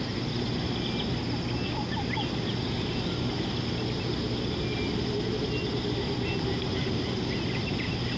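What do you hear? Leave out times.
Outdoor soundscape of a steady high insect drone with scattered short bird calls and chirps over it.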